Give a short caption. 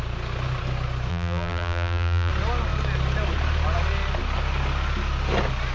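Mahindra Thar's diesel engine running at low speed as the jeep crawls over a rough dirt and rock trail.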